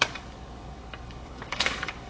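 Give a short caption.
Plastic food pouch crinkling and crackling as it is handled and turned over in the hand.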